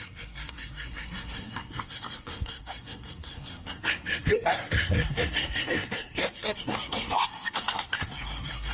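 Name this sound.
laughter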